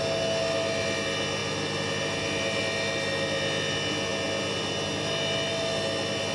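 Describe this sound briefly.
Bosch Maxx 4 WFC 1200 front-loading washing machine in its spin cycle, with the drum held at top spin speed.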